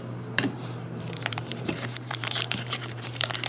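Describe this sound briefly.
A trading-card pack's wrapper being torn open and crinkled by hand. A few sharp crackles come first.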